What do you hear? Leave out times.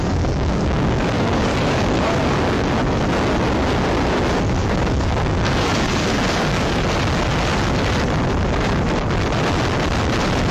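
Wind buffeting the microphone on a moving motorcycle, loud and steady, with the motorcycle engine running under it.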